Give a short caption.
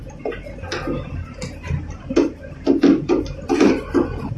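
Screwdriver turning out a screw in the steel top rail of a front-loading washing machine's cabinet.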